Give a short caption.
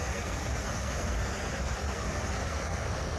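Waterfall's steady rush of falling water.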